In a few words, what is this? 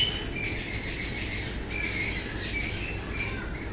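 bird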